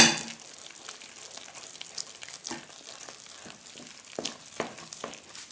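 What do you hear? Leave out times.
A spoon stirring flour into hot water and melted butter in a bowl to make churro dough: soft scraping with irregular knocks of the spoon against the bowl.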